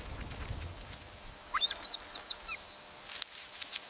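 Small rodent-like mammals squeaking: a low rumble in the first second, then a quick run of high, chirping squeaks around the middle, followed by a couple of faint clicks.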